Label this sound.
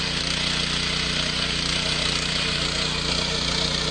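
power tiller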